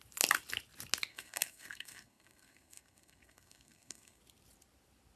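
Glossy slime being pressed and stretched by hand, giving a quick run of crackles and clicks for about two seconds, then a few fainter ones.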